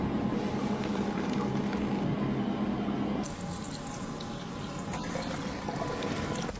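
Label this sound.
shower head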